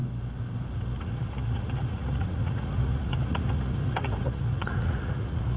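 Steady low hum of room background noise, with a few faint clicks and taps.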